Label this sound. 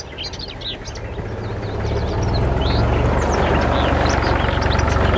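toy tractor motor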